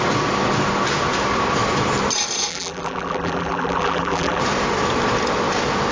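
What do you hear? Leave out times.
Copper-aluminium tube butt welding machine running: a steady mechanical hum with irregular sharp clicks and knocks.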